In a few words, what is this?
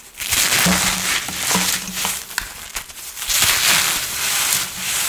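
powder crushing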